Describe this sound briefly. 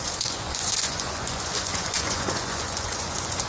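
Hot oil and meat chunks sizzling and crackling in an aluminium cooking pot, with sharp pops of spattering oil.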